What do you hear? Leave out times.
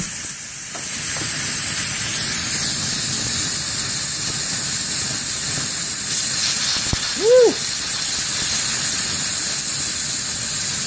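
Collapsible camping stove's gas burner running on propane at full flow: a loud, steady hiss.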